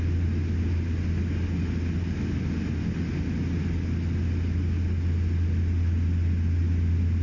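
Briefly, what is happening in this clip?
Cabin noise of a de Havilland Canada Twin Otter in cruise, heard from inside the cabin: its two PT6A turboprop engines and propellers running steadily, a loud, even low drone.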